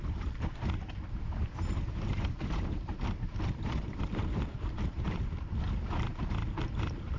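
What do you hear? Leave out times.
Mountain bike descending rough dirt singletrack: continuous irregular rattling and clattering of the bike and tyres over roots and stones, over a steady low rumble.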